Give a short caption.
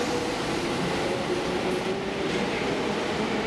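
JR 205-series electric commuter train pulling out of an underground station: a motor whine rising steadily in pitch as it accelerates, over a growing rumble of wheels on rail, echoing in the tunnel.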